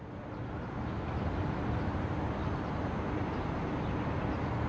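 City street ambience: a steady low rumble and hiss of traffic, fading in over about the first second.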